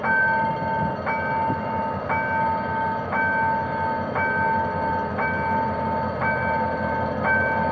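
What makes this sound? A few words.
crossing bell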